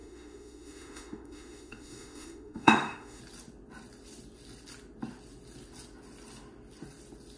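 Hands kneading raw ground beef in a glass mixing bowl: quiet handling sounds of the meat being worked, with one sharp knock on the glass bowl about three seconds in and a smaller one a couple of seconds later.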